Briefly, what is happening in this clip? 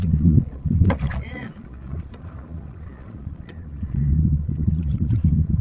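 Wind buffeting the microphone outdoors over open water.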